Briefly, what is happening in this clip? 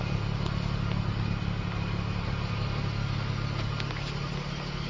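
Dodge Challenger's engine idling, a steady low hum, with a few faint ticks over it.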